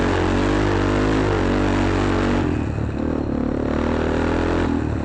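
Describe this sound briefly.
Arctic Cat 500 ATV's single-cylinder four-stroke engine running under throttle while riding, its pitch rising and falling as the throttle opens and eases.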